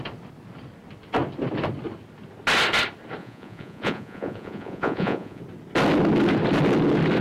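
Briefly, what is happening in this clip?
Combat sounds: scattered sharp gunshots and bangs.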